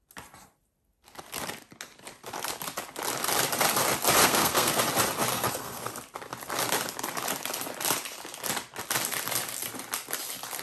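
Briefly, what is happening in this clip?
Foil-lined Takis Fuego chip bag crinkling loudly as it is handled, shaken and poured out.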